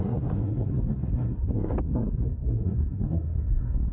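Wind buffeting the camera's microphone, a steady loud low rumble with gusty surges.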